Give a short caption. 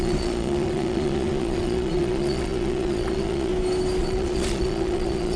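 Alexander Dennis Enviro200 MMC single-deck bus driving along, heard from inside the passenger saloon: a steady rumble of engine and road noise with a constant whine held at one pitch.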